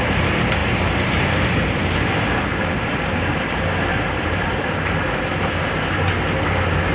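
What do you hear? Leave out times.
Boat engine running steadily as a low hum, under a steady hiss of wind and water.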